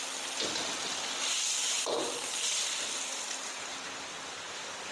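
Boiled instant noodles sizzling in a hot wok as they are stirred in with a steel ladle. The sizzle swells for about half a second around the two-second mark with a sharp knock of the ladle against the wok, then settles to a steadier, softer sizzle.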